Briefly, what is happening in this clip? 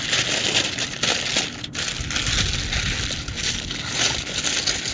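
Aluminium foil being folded and crimped by hand into a packet, crinkling and crumpling continuously.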